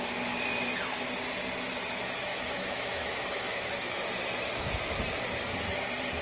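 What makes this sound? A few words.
vacuum cleaner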